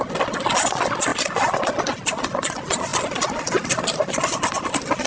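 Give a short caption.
Close-miked eating sounds: a dense, irregular run of sticky, wet clicks and smacks from chewing and from plastic-gloved hands pulling apart saucy, cheese-covered chicken.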